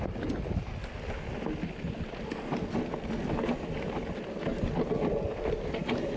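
Mountain bike rolling down a rough dirt trail: tyres crunching over dirt and stones, with scattered knocks and rattles from the bike over the bumps and a low wind rumble on the microphone.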